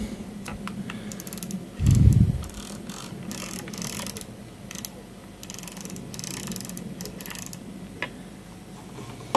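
Clicking of the CNC pendant's rotary encoder dial being turned through its detents, in scattered rapid clusters, with a louder low thump about one and a half seconds in.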